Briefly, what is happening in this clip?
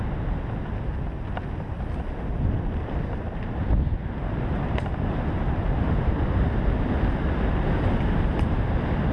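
Wind rushing over an action camera's microphone and tyres rumbling as a mountain bike rides fast along a dirt forest trail, with occasional knocks from bumps.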